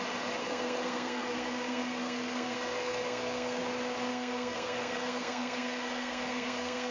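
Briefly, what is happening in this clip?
Thermwood C-40 CNC router running, a steady hum over a rush of air.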